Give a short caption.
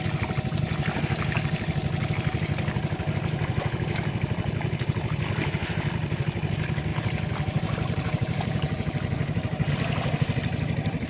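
Water pouring steadily through a narrow cut in a mud bank, over a bamboo screen into a woven bamboo basket, with a steady low hum underneath.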